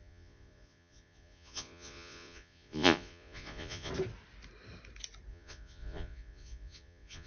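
Small fine-tip craft scissors snipping strips of patterned paper, faint short clicks and paper rustle, with a louder knock about three seconds in as the strips are handled.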